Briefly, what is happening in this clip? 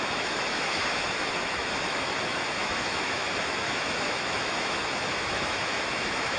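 Waterfall rushing: a steady, unbroken wash of falling water, with no change through the whole stretch.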